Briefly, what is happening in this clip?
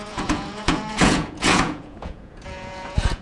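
Cordless drill with a Phillips bit backing out screws.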